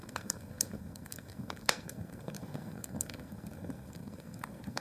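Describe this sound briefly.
Plimsolls burning on a fire grate: a steady low rush of flame with irregular sharp crackles and pops.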